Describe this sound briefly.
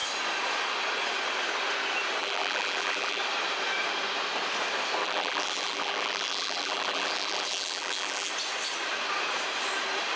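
Freight train of covered hopper cars rolling past: a steady rushing rattle of steel wheels on the rails, with a few sharper clicks now and then.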